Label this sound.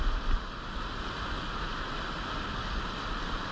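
river rapids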